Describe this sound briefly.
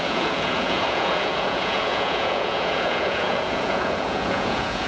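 Steady loud roar from a dark ride's show effects, a dense rumbling noise with no pauses, as red-lit steam or smoke erupts from the rockwork.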